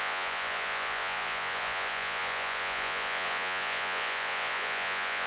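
Large football stadium crowd clapping steadily in a long, unbroken round of applause.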